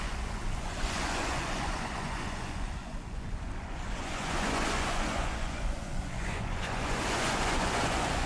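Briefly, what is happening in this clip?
Small sea waves washing onto a sandy beach.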